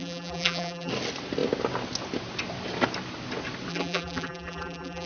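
Irregular light clicks and taps, about a dozen of them unevenly spaced, from hands and tools working at a Wood-Mizer LT15 sawmill's band blade and blade guide while the blade is being aligned.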